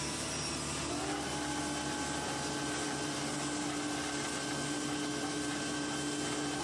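Heavy diesel engine running, heard from inside an excavator cab. About a second in it revs up to a higher, steady hum, which holds until it drops back just before the end.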